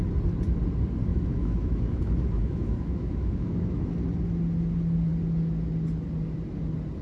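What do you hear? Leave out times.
Airliner cabin noise during the landing roll.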